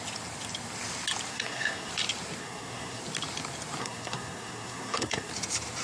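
Footsteps crunching on dry leaves, a few irregular sharp crunches with the loudest pair about two thirds of the way through.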